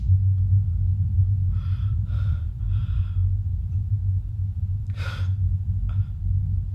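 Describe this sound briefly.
A low rumbling drone runs under a woman's shaky, sobbing breaths.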